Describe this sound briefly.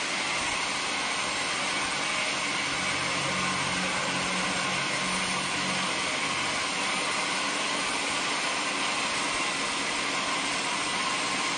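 Band sawmill running, its blade ripping lengthwise through a teak log: a steady, high-pitched hissing whine.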